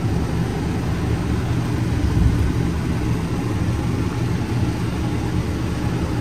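Steady low rumbling hum of background noise inside the motorhome, even throughout with no distinct events.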